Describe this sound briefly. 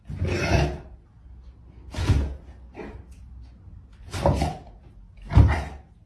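A dog and a cat play-fighting.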